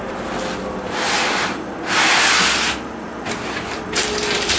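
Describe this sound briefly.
Cardboard and white packing foam rubbing and scraping as a laptop held in foam end-caps is slid up out of its shipping box.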